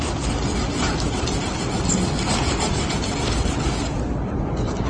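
Steel wool scourer scrubbed over an anti-scratch mirror acrylic sheet, a steady rasping hiss that eases off near the end; a scratch-resistance test of the sheet's surface.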